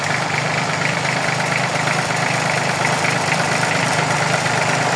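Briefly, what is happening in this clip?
IMT tractor's diesel engine running steadily as the tractor drives up towing a trailer.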